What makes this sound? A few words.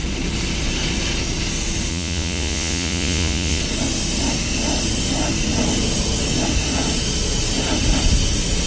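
spray gun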